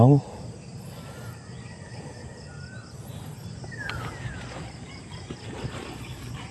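Outdoor ambience: steady pulsing chirring of insects, with a few short, falling bird chirps now and then.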